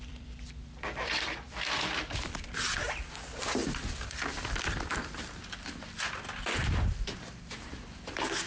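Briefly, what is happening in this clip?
Hands working at a wooden desk drawer: intermittent rubbing and scraping broken by sharp wooden knocks.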